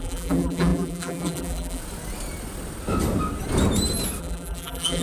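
Heavy metallic clattering and rumbling in two bouts, about a second in and about three seconds in, with short high squeals of metal around the second bout.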